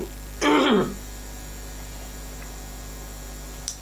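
A man clearing his throat once, about half a second in, over a steady low electrical mains hum on the microphone line; a single sharp click near the end.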